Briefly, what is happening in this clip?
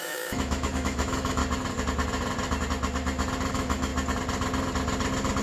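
2002 Arctic Cat ZR 600 EFI snowmobile's two-stroke twin running steadily.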